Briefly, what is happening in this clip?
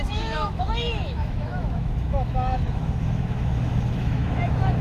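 Voices shouting and calling out across a softball field.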